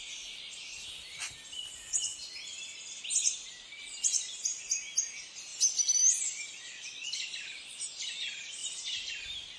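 Outdoor ambience: small birds chirping and twittering many times, thickest in the middle and later part, over a faint steady high hiss.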